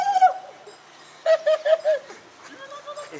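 High-pitched human voice calling out in a long wavering shout, then a quick run of four short syllables like laughter, then fainter calls ending in a falling note.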